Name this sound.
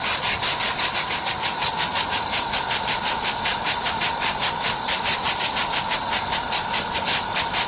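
airbrush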